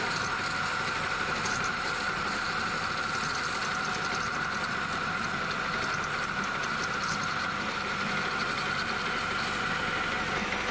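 Metal lathe running while a parting tool cuts off a 3-inch black steel pipe: a steady cutting tone over the machine's hiss, with a fine crackle of chips breaking away.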